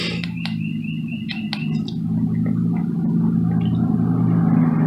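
Button clicks on a handheld battery tester as menu options are selected and a test is started, over a steady low hum. A haze of noise grows steadily louder through the second half.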